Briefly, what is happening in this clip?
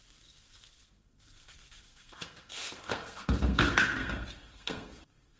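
Cleaning noises in a small tiled bathroom.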